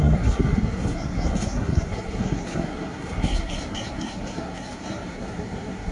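Two coupled electric locomotives rumble over the rails as they pull away, loudest at first and then fading to a steady lower rumble. Birds chirp over it, with a quick run of chirps around the middle.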